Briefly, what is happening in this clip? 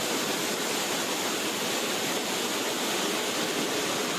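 QSQ-2200 multi-blade circular stone saw cutting a stone block with cooling water pouring over the blades: a loud, steady, high-pitched rushing grind that does not let up.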